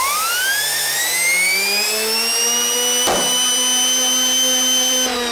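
3D-printed two-stage centrifugal compressor spinning up with a steeply rising whine that settles into a steady high whine. About three seconds in, a balloon on its outlet bursts with a single sharp pop. Near the end the whine begins to fall as the compressor slows.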